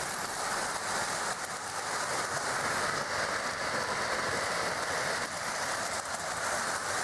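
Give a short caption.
Lionel O-gauge model trains running on three-rail track: a steady rolling rush of wheels and motors.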